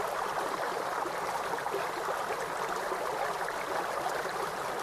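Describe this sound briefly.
A river flowing steadily: an even, unbroken sound of running water.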